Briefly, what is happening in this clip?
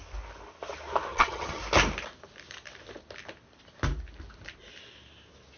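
Handling of a backpack-style hard-shell instrument case.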